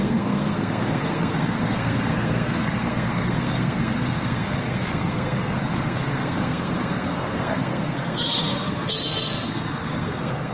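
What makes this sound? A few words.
ambience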